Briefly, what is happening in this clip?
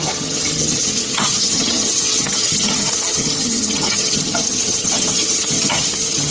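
Sliced onions sizzling in hot oil in a non-stick frying pan as they are sautéed to soften. A metal slotted spoon stirs them, clicking and scraping against the pan now and then.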